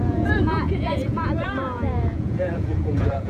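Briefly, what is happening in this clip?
Steady low rumble of a small passenger train running, heard from aboard.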